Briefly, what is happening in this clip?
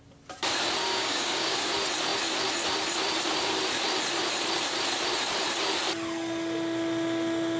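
Woodworking in a shop: tools scraping and knocking on wood.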